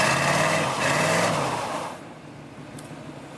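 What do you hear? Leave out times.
A truck's engine revving up and down while a wheel spins in tall grass: the truck is high-centered and its wheels get no traction.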